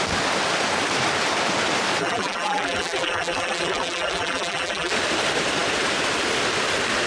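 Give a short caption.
Steady rushing background noise.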